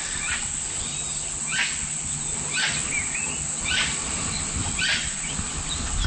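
A bird calling repeatedly, a short call about once a second, over steady outdoor background noise. A few louder knocks come near the end.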